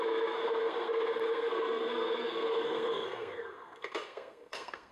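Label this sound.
stand mixer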